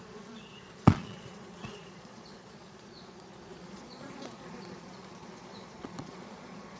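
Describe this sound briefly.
Steady buzzing hum of a dense colony of wild honeybees swarming over their exposed honeycomb.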